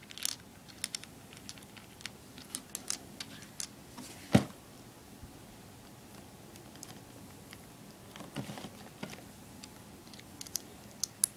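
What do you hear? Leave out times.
Small plastic LEGO bricks and plates clicking and tapping on a wooden tabletop as they are picked up, set down and pressed together: scattered sharp clicks.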